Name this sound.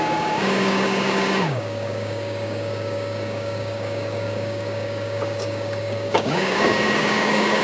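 excavator engine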